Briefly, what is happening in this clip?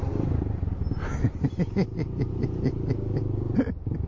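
Honda Grom's single-cylinder 125 cc engine running as the bike rides slowly through traffic, heard close on a bike-mounted microphone.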